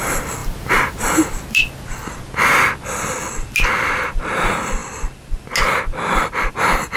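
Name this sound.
dripping water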